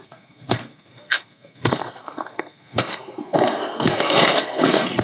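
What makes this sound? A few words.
tarp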